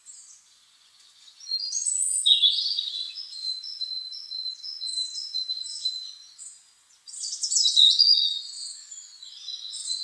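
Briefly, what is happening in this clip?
Birdsong.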